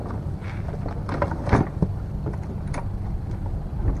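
Cardboard box being handled as a boxed hydraulic floor jack is slid out of it: a few scattered scrapes and knocks over a steady low background rumble.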